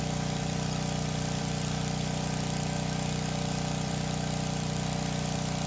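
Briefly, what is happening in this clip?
Pressure washer running steadily under load, its motor hum beneath the constant hiss of water jets from a wheeled undercarriage cleaner spraying up under a mower deck.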